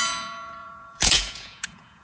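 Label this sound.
pistol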